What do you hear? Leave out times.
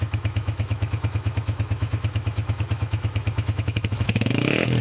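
Honda CG125's single-cylinder four-stroke engine idling slowly with an even beat.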